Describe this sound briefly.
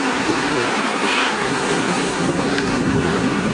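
Volvo EC480DL excavator's diesel engine running steadily under hydraulic load as the loaded bucket swings and empties into a dump truck.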